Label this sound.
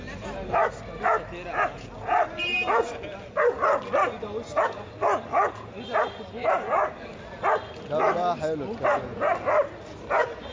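dog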